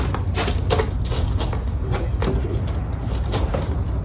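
Footsteps crunching on gravel, a string of uneven steps as a person walks a few paces and crouches, over a steady low rumble.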